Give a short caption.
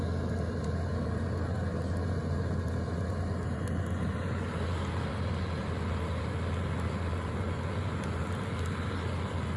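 LPG torch burner running steadily with a loud, even roar, its flame blasting into the base of a log fire to get it going, with a few faint crackles from the burning wood.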